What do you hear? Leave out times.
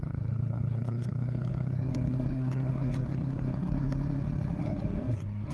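Honda CB500X parallel-twin engine running at low revs over a rough dirt track, its pitch rising and falling with the throttle, with clatter and small knocks from the ride.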